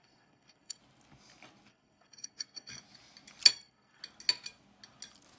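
Knife and fork clicking and scraping against a ceramic plate while cutting a potato, with scattered light clicks and two sharper clinks a little past halfway.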